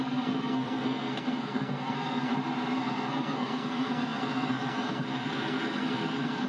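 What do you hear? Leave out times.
Glider winch launch.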